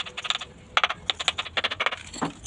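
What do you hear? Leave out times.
Broken ceramic tile pieces clinking and tapping against one another as they are picked up and set into fresh mortar, scattered single clicks.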